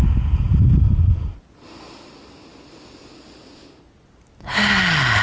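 A woman breathes close to the microphone. First comes a loud rushing breath for almost two seconds, then a pause, then a long audible exhale that falls in pitch as it fades.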